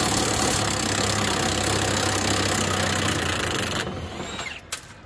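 Cordless impact wrench hammering on a rusty box-to-frame mounting-bolt nut under the truck, stopping abruptly about four seconds in, followed by a single light click.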